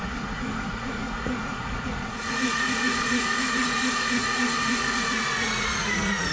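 Daiwa Seapower 800 electric fishing reel's motor whining steadily as it winds a fish up from deep water, louder from about two and a half seconds in, its pitch falling away near the end.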